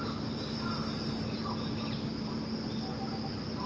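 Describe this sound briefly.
Outdoor ambience: a steady high-pitched insect drone over a low steady hum.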